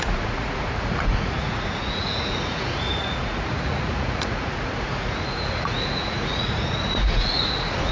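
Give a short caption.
A hammer driving a lantern pole into the ground.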